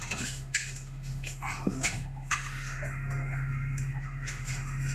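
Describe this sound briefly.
Tractor engine running with a steady drone, heard from inside the cab, as the tractor drives over rough, stony forest ground. Scattered knocks and rattles come from the cab and machine jolting over the rocks.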